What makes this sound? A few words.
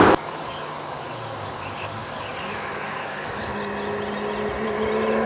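car engine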